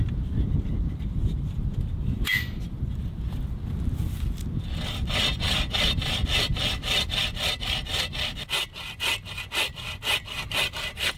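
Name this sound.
handsaw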